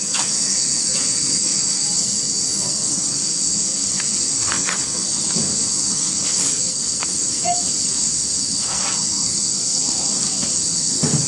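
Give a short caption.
A steady, high-pitched insect chorus, with occasional faint clicks and taps.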